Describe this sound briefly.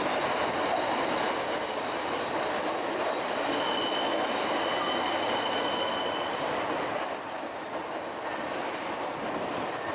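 Pullman-Standard R46 subway train rounding a curve on departure, its steel wheels squealing against the rails over a steady rumble. The squeal is several high tones that start and stop at different times, shifting in pitch as the cars pass through the curve.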